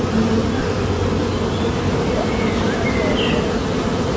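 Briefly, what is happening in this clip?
Steady hum of a mass of honey bees buzzing, with faint short high chirps now and then.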